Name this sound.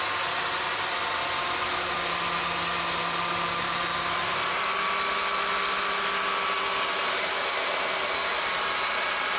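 power tools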